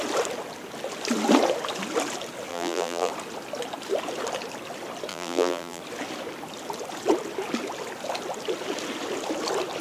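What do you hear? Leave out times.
Small lake waves lapping and splashing irregularly against shore rocks.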